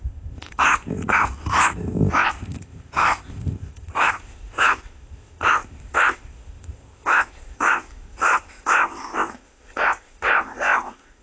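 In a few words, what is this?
dog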